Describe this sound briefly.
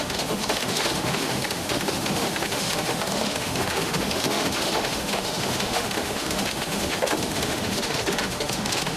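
Heavy rain and hail pelting a car in a severe thunderstorm: a loud, steady hiss.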